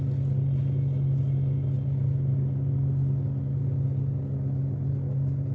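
A steady low hum from some running machine or appliance dominates throughout. Over it come faint, light rustles as fried sev is sprinkled by hand onto the rolled-out dough.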